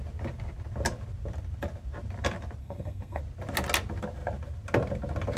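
A handful of faint, sharp clicks and small scrapes, spread out a second or so apart. They come from a push-on spade connector being worked onto the top terminal of a condensate pump's high-water-level switch.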